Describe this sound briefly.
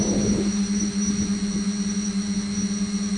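Tricopter's three brushless electric motors and propellers running in flight.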